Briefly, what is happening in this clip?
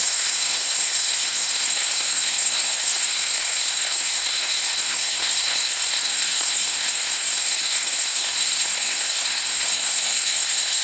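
Corded electric hammer drill with a long masonry bit boring into rock, running steadily with a high-pitched whine.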